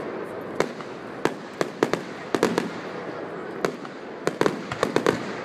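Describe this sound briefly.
Aerial fireworks shells bursting overhead: a run of sharp bangs and pops, some single and some in quick clusters, over a steady background hiss.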